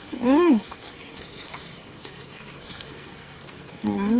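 A woman chewing a mouthful gives two closed-mouth "mmm" hums of enjoyment, each rising then falling in pitch, a short one just after the start and a longer one near the end. Night insects chirp throughout in a fast, steady, high pulsing trill.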